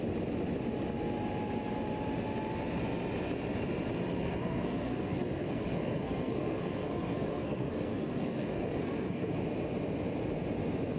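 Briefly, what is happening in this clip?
Can-Am Renegade 800R ATV's Rotax V-twin engine running steadily under way at speed, mixed with wind rushing over the microphone.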